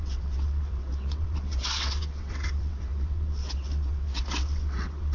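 Hands working sculpting clay: faint, short scratching and rubbing strokes, the loudest about two seconds in, over a steady low hum.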